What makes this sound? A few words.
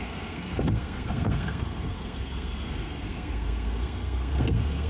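windscreen wiper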